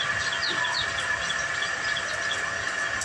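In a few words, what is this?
bird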